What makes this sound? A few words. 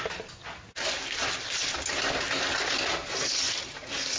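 mixing bowl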